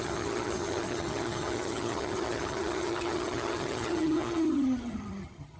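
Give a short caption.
Wet/dry shop vacuum running steadily as it sucks sand out of a kayak's hull.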